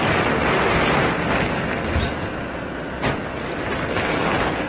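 Thin nylon fabric of an inflatable Christmas moose rustling and crinkling as it fills with air and is pulled into shape by hand, loudest in the first second or so, then softer with a few light taps.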